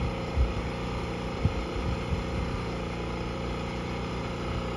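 An engine idling steadily, a low even hum, with a few soft low thumps in the first half.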